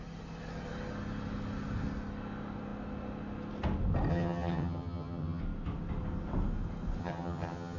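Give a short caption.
A rear-loading refuse truck's diesel engine runs at a steady note, rising to a higher steady note while the bin lift works.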